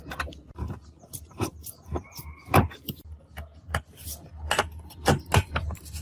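Irregular sharp metal clicks and taps as a tool and control hardware knock against an amplifier's metal front panel while the tone and volume controls are refitted. The loudest clicks come a little over two and a half seconds in and again twice around five and a half seconds in.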